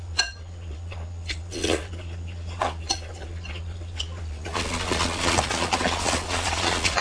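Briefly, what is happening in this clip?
Close-miked eating sounds: chewing and tearing of crisp pan-fried stuffed pies (xianbing), with scattered clicks of a spoon against a glass bowl, over a steady low hum.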